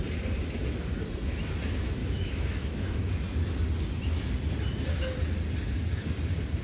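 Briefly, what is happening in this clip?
Freight train of tank cars and boxcars rolling past close by: a steady rumble of steel wheels on the rails, with faint brief high squeals here and there.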